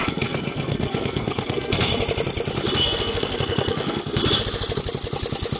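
Small gasoline engine of a home-built gas-powered 3T22 tornado siren idling steadily at a low throttle set by radio remote, with an even, rapid putter of firing pulses.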